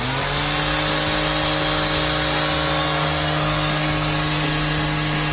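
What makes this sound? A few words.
motor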